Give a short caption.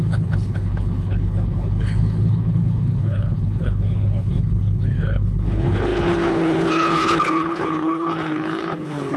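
A Toyota Hilux pickup's swapped-in 2JZ-GTE turbocharged straight-six accelerating hard. Its pitch climbs and drops repeatedly as it pulls through the gears.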